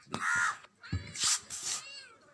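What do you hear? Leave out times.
Crows cawing in short runs of three or four caws, with a few dull thumps in between.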